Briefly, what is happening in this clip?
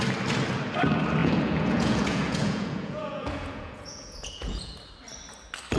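Table tennis rally: the ball clicks sharply off the bats and the table, with short high squeaks of shoes on the court floor.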